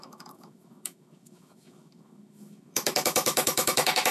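Brass-headed hammer tapping a loose wooden tenon into a glued mortise in the end of a chair leg: a quick run of about twenty light, even strikes, about a dozen a second, lasting a second and a half and starting about two and a half seconds in. Faint small clicks come before it.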